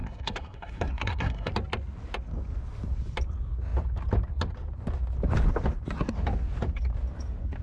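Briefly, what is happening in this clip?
Plastic lower dash and steering-column trim panels of a 2001 Chevy S10 being handled and pressed into place: a long run of irregular clicks and knocks over a steady low rumble.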